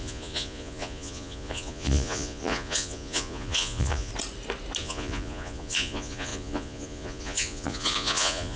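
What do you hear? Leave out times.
Close-miked eating: a person chewing and biting mouthfuls of biryani rice and meat taken by hand, with irregular wet mouth clicks and smacks over a faint steady hum.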